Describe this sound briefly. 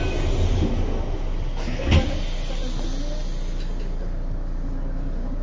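Aonami Line electric train standing at a station platform, its onboard equipment humming steadily.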